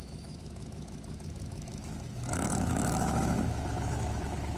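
Car engines rumbling low as cars roll past at low speed. About halfway through, one gets louder for a second or so as it goes by under a little throttle.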